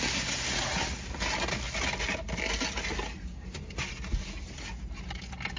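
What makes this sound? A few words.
plastic bag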